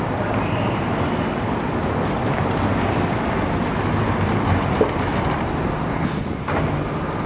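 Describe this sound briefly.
Steady city street traffic noise.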